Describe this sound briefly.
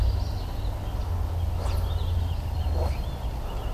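Outdoor ambience: a steady low wind rumble on the microphone over an even background rush.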